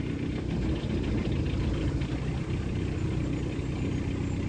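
Narrowboat engine running steadily at tick over, giving the boat just a little forward speed.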